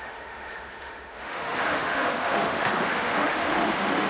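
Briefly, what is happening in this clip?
A road cycling race going past.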